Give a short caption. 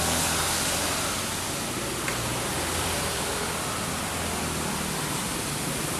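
Komatsu long-arm hydraulic excavator's diesel engine running as it digs, its low note shifting with the work, under a loud steady hiss.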